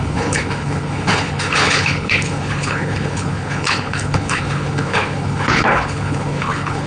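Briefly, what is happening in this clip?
Handling of a wired ribbon bow and a hot glue gun on a tabletop: scattered light clicks, taps and rustles.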